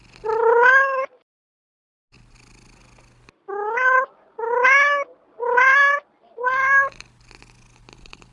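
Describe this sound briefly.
Domestic cat meowing, about eleven short meows that each rise in pitch. They come in clusters.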